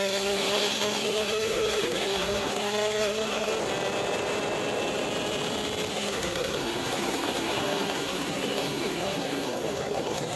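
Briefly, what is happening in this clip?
TM K9C 125 cc two-stroke shifter kart engine at racing speed, heard from the kart itself.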